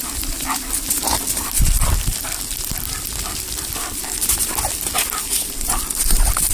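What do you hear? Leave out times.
Saarloos wolfdogs play-fighting at close range: scuffling and play noises from the dogs.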